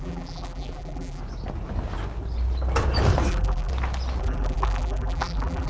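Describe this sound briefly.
Footsteps on a dirt and gravel lot.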